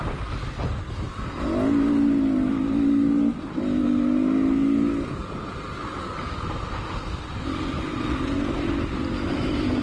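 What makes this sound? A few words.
dirt bike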